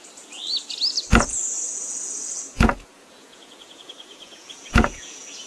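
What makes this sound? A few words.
model wall panels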